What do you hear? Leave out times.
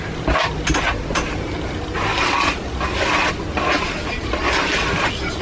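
Hairbrush pulled through long hair: irregular soft swishes and rustles, with small clicks of handling in between.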